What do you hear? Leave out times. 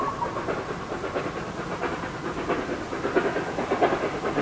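LNER Gresley A3 Pacific 60103 Flying Scotsman working a train under steam, its three-cylinder exhaust beating rapidly.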